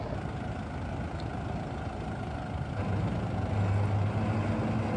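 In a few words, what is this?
vehicle engine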